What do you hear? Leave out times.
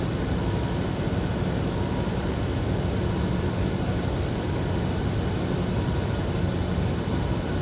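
Steady low rumble of an idling railway diesel engine, heard from a standing train.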